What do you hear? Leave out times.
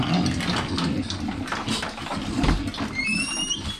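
Several American bully dogs eating greedily from metal bowls in their crates: wet chomping and snuffling with many quick crunches and clinks of the bowls.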